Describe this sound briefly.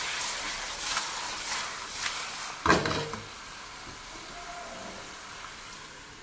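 Hilsa fish pieces cooking in spiced masala in a pan, with a steady sizzle and a few knocks of a utensil against the pan.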